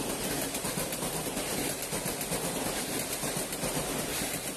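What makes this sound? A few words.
train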